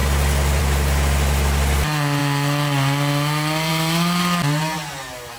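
A steady low machine hum for about two seconds, then a two-stroke chainsaw running at high revs as it cuts through a large hardwood log. Its pitch wavers slightly under load, then falls away about five seconds in.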